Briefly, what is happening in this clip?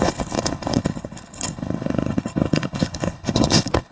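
Domestic cat purring as it dozes, a steady pulsing rumble that breaks off briefly and resumes with each breath.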